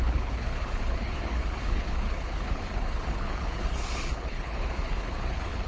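Steady low rumble of road traffic, with a short hiss about three and a half seconds in.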